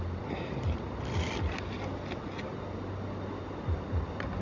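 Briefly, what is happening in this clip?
Kitchen knife clicking and scraping on a plastic cutting board while sausage is sliced, with scattered sharp clicks and short scratchy scrapes.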